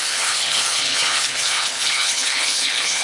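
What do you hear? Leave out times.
Angle grinder with a strip-and-clean disc running against the car's A-pillar and roof edge, stripping the paint down to bare metal. It makes a steady, harsh abrasive scraping over the grinder motor's whine, whose pitch wavers as the disc is pressed in.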